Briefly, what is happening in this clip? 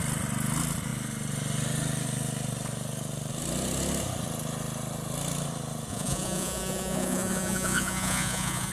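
Predator 212cc single-cylinder four-stroke go-kart engine, fitted with a Mikuni 22mm carburettor and running with its governor disabled, driving the kart. The engine note rises and falls several times as the kart speeds up, slows and turns.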